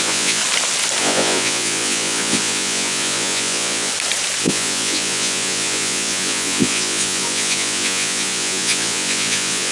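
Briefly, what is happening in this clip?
Wet snow falling steadily onto dead reeds, bare branches and a wooden boardwalk, as a soft pattering hiss dotted with many small drips and ticks.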